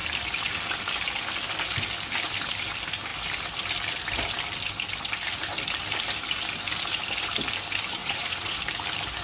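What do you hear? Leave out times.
Battered fish pieces deep-frying in hot oil, a steady sizzle.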